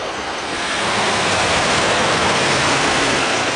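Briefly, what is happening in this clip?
Ocean surf: a steady wash of water.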